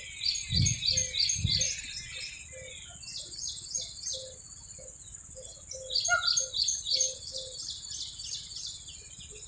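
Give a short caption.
Small birds chirping and calling in quick trilled bursts over a steady, high insect drone.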